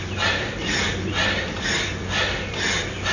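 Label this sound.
breathing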